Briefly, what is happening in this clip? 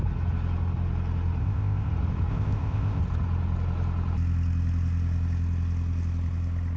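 Narrowboat's diesel engine running steadily at cruising speed, a constant low hum with several even tones.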